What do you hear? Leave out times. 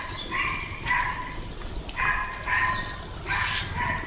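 Nine-day-old kittens mewing while they nurse.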